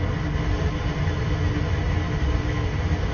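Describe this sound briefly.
Steady low rumble with a steady hum, which the owner takes to be the hot water heater running.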